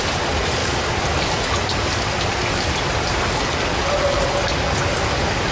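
Water dripping in a wet car park: scattered light drip ticks over a steady low rumble and hiss, with a brief faint tone a little past the middle.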